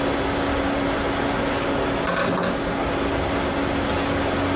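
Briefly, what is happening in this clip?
Steady mechanical hum with one steady tone under it.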